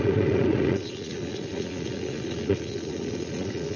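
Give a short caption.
Sandpaper held by hand against a wooden bowl of ash, mahogany and walnut spinning on a wood lathe: a steady scratchy hiss over the lathe motor's hum.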